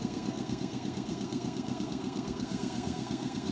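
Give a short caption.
Steady machinery hum of a standing Nankai 10000 series electric train, with a fast, even pulse and a steady whine.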